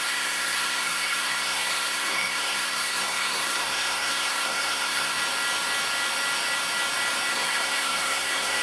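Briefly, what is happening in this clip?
Bosch heat gun running steadily.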